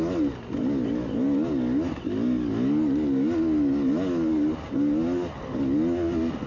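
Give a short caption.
Enduro motorcycle engine revving up and down without pause, its pitch constantly rising and falling.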